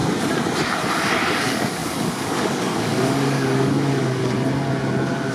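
Wind and surf noise, then from about three seconds in a Jeep Wrangler Rubicon's engine running at steady revs as it drives through deep sand.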